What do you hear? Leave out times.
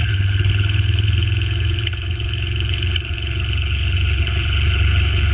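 Suzuki Intruder C800's V-twin engine running as the motorcycle rides at low speed, its note rising and falling with the throttle and easing off briefly a few times; the engine is new and still being run in.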